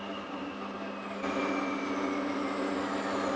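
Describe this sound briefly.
Rothenburg 4x6 horizontal metal-cutting bandsaw running on its stock blade and sawing through a 12 mm steel rod.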